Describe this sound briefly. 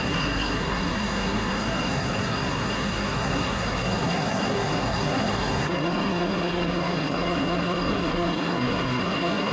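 Hydraulic press's pump motor running with a steady hum.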